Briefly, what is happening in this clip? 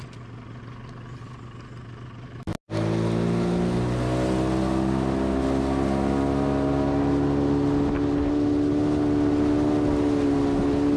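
Boat's outboard motor speeding up.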